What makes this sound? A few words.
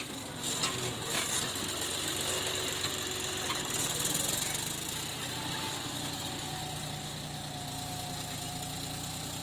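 tractor engine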